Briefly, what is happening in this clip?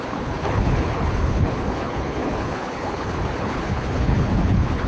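Hurricane wind and driving rain blowing steadily.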